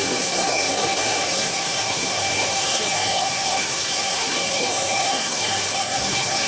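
Handheld electric car polishers running steadily with pads on a car's paint: a continuous motor whir with several steady tones and a low hum.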